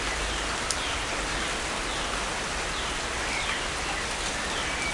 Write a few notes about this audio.
It was a rainy noon in April during the covid-19 lockdown. Recorded on a balcony towards the courtyard. Zoom H5 with X/Y-microphone